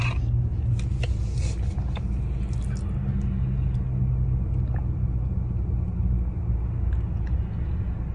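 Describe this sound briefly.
Close-up chewing and mouth sounds of a person eating fries.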